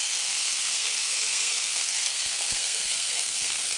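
Steamed broccoli florets sizzling in hot mustard oil in a metal kadai, a steady hiss. From about halfway through come a few light knocks of the metal spatula stirring them against the pan.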